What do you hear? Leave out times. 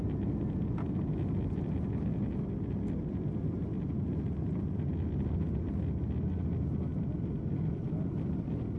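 Inside the cabin of a Boeing 747-8 landing: a steady rumble of engines and airflow.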